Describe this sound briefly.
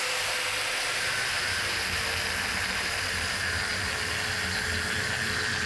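Angle grinder with a cut-off disc cutting through the exhaust manifold to remove its catalytic converter.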